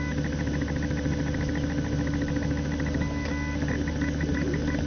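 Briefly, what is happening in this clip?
Snapmaker 2.0 3D printer with its dual extrusion module running an XY calibration print: the motors drive the print head with steady whining tones that change pitch as the moves change.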